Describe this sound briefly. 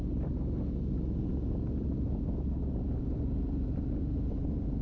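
Ducati Multistrada 1200S's 1198 cc Testastretta DVT L-twin running under way through a Termignoni full racing exhaust, a steady deep rumble with the engine note shifting only slightly.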